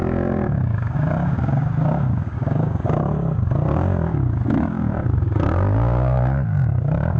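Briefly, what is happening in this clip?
Enduro dirt bike engines revving hard, the pitch rising and falling as the riders work the throttle.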